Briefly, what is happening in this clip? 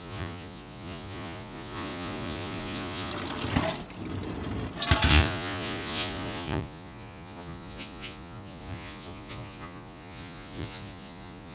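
Kitchen tap water running steadily into a stainless steel colander while Malabar spinach leaves are rinsed by hand under the stream. A few louder splashes and knocks from the handling break in.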